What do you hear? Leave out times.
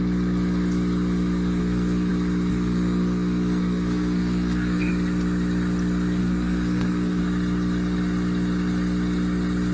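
Aquarium air pump driving a sponge filter.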